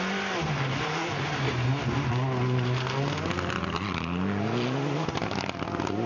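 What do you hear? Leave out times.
Rally car engines, among them Mitsubishi Lancer Evolutions, revving hard through the gears as several cars pass in turn. The pitch climbs in each gear and drops at each change.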